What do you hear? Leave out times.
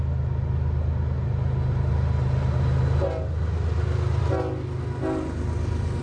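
Diesel freight locomotives approaching, their deep engine rumble growing steadily louder.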